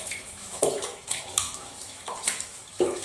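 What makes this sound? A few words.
bathwater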